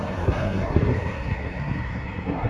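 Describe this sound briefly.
Wind buffeting the phone's microphone in an irregular low rumble.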